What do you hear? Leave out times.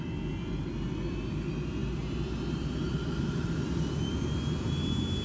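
Jet aircraft engines running, a deep steady rumble with a high whine that rises slowly in pitch.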